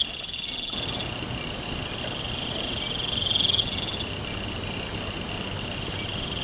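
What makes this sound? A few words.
insects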